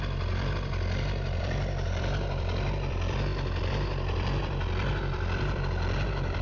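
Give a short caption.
LB7 Duramax 6.6 L V8 turbodiesel idling at the tailpipe with an even, rhythmic lope. The lope comes from a cold engine running 40% over-size injectors on an old Banks tune that is not set up for them.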